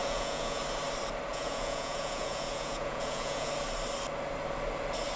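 Laser engraving machine marking a silver ring held on its rotary chuck: a steady hiss over a steady hum tone. The hiss thins out briefly about every second and a half, once for nearly a second, between engraving passes.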